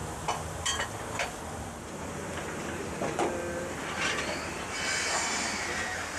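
Sharp metallic clinks and knocks from the running gear of a standing three-cylinder steam locomotive, four of them in the first second and a half. Steam then hisses from the locomotive, with another clank near the end.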